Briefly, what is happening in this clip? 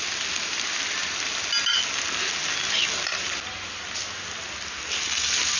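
Tomato-onion masala sizzling in an aluminium kadai, cooked down nearly dry.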